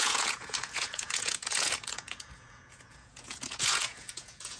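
Crinkly plastic wrapper of a Disney Lorcana trading-card booster pack being torn open. The loudest tearing crinkle comes at the very start, with further rustles about two seconds in and again near the end as the stack of cards is pulled out of the wrapper.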